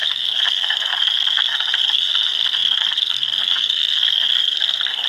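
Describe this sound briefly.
A dense spring frog chorus of overlapping calls that never breaks. High rising peeps of spring peepers stand out on top, over a thick layer of lower clucking and trilling from wood frogs and chorus frogs.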